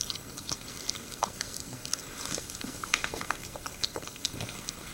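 A French bulldog licking and smacking her lips as she works Vegemite off a finger: wet, irregular mouth clicks, several a second.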